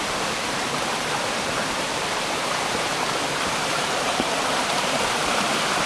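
Mountain stream rushing over rocks, a steady even rush of water that grows a little louder near the end.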